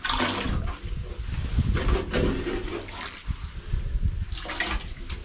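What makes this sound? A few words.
liquid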